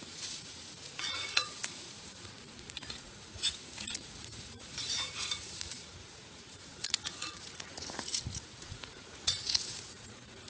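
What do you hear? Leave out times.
Onions and meat frying faintly on a flat steel griddle, with scattered scrapes and clinks of a metal spatula and tongs against the griddle and a metal pan.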